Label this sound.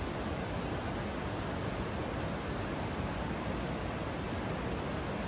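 waterfall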